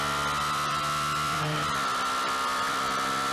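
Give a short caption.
Suzuki Gixxer SF 150's single-cylinder engine running hard at high revs at speed.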